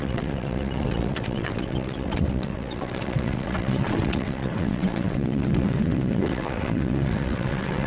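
A vehicle driving: a steady low rumble with many scattered clicks and rattles, and louder heavier bumps about four and a half to six and a half seconds in.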